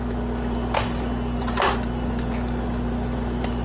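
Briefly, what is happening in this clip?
Irregular light taps, slaps and claps of hands striking each other and the chest while signing. There are a couple early.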